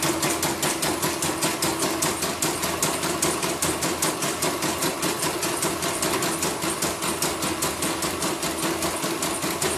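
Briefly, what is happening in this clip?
CNY computerized embroidery machine stitching steadily, its needle going up and down in a fast, even rhythm. The even, stable running is the sign that it works properly again after a needle-bar bracket replacement.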